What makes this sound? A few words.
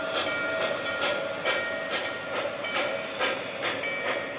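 model locomotive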